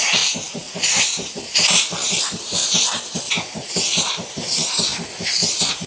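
Handheld fabric cleaner with a hose working over plush toys: a fast, even pulsing of about seven beats a second, with repeated bursts of hiss as the head is drawn across the fabric.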